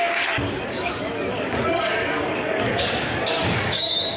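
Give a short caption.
Basketball game sounds in a gym: a ball bouncing repeatedly on the hardwood court, mixed with shouting voices of players and spectators, all echoing in the large hall.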